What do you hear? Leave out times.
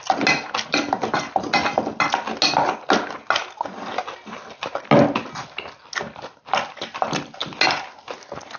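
Chopsticks and spoons clinking and scraping against stainless steel bowls as bibimbap is mixed and eaten, with chewing mixed in; many irregular small clicks.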